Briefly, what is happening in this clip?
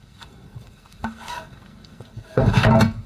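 Hands handling a grimy Briggs & Stratton push-to-prime carburettor and fuel tank assembly.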